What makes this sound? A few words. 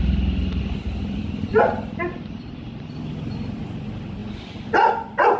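dog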